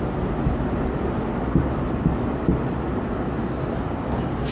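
Marker writing on a whiteboard: soft strokes with a few light taps about two to three seconds in, over a steady low background hum.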